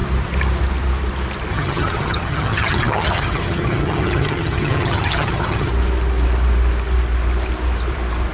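Shallow, fast-flowing trout stream running and rippling steadily, with a strong low rumble underneath.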